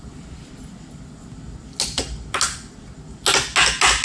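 Hammer tapping a driveshaft U-joint's bearing caps down so the snap rings can seat. A few light taps come about two seconds in, then a quick run of sharp taps, about five a second, near the end.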